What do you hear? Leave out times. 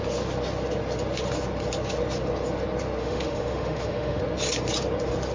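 Scissors snipping poly ribbon to cut dovetail notches into the bow's tail ends.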